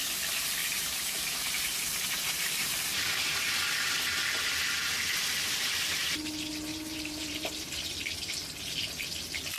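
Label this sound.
frying fish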